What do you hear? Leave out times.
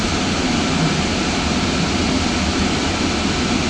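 Steady low rumble inside a GO Transit bilevel passenger coach as the train rolls slowly, with a couple of small knocks.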